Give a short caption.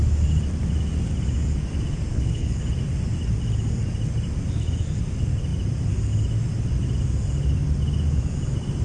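Crickets and other night insects chirping in a steady pulsing chorus, over a low rumble.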